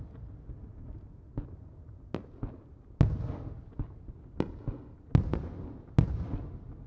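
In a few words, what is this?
fireworks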